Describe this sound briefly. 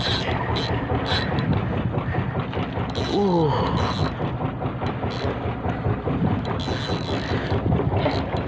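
Boat engine running steadily, with the mechanical clatter of a spinning reel being cranked against a hooked fish.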